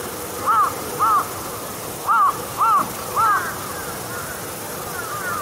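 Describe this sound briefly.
Carrion crows cawing: a string of about eight short, arched caws, several coming in quick pairs.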